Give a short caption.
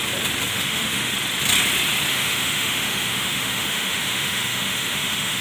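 Steady engine noise as vehicles load onto a ferry's car deck.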